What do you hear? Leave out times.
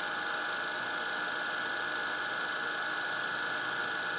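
Cessna Citation business jet's turbofan engines running at taxi power, heard inside the cockpit as a steady whine over cabin noise.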